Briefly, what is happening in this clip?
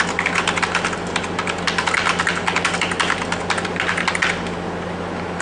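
Typing on a computer keyboard.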